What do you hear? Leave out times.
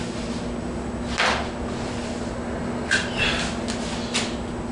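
A person moving about on an exercise mat, with soft rustling, over a steady low hum.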